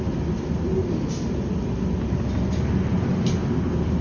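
Cabin noise aboard a New Flyer Xcelsior XN40 natural-gas city bus: a steady low engine-and-road rumble, with a brief rattle about one and a half seconds in and another past three seconds.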